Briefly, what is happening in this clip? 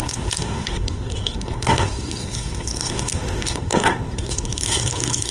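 Snap-off utility knife blade cutting into bars of soap: a string of crisp cuts and scraping strokes.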